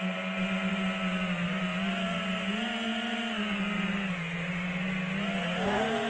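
FPV quadcopter's brushless motors whining as heard from its onboard camera, the pitch rising and falling with throttle changes.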